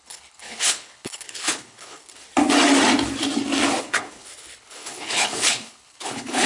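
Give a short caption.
Tile adhesive being scraped out of a plastic bucket and spread onto the back of a ceramic tile.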